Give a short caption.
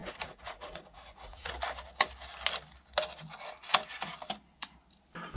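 A slip of paper being slid behind a speedometer needle and handled against the plastic instrument cluster: a run of small scratches, rustles and clicks, irregular and short.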